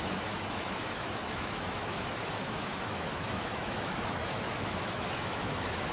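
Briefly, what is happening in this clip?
Steady rain falling, an even hiss that neither swells nor breaks.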